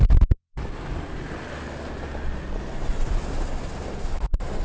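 Toyota Land Cruiser's 3.0 diesel engine pulling steadily up a snowy track, a low rumble under heavy wind noise on the microphone. The sound drops out briefly near the start and again about four and a half seconds in.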